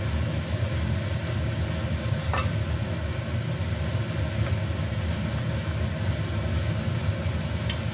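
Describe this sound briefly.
A steady low rumble from a wok cooking on a gas stove.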